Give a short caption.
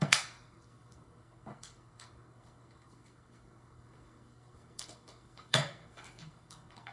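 Upright vacuum cleaner motor spinning down after being switched off.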